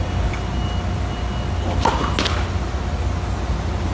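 A tennis ball struck by a racket and bouncing on a hard court: two sharp pops about a third of a second apart, about two seconds in, the first the louder with a brief ring.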